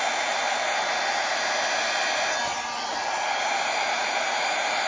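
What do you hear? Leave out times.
Hair dryer running steadily, blowing air across wet acrylic paint.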